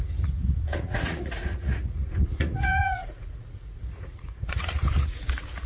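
Wind rumbling on the microphone, with light rustling, and one short, clear, steady-pitched call about two and a half seconds in.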